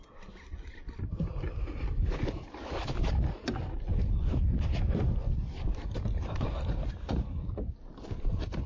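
Angler fighting a dogtooth tuna on a jigging rod and spinning reel: a low rumble of handling and wind on the body-worn camera, with scattered knocks and scrapes as the rod is pumped and the reel is wound.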